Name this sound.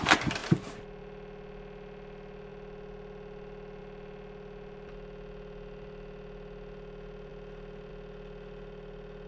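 hum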